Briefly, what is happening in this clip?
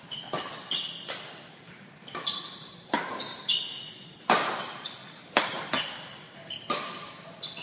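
Badminton rally.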